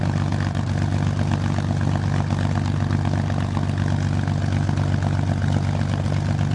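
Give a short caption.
Rolls-Royce Merlin V12 aero engine running steadily at a low, even speed on a trailer test stand, its propeller turning.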